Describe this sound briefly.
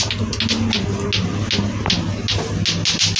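Lato-lato clacker toy, two hard plastic balls on strings knocking together.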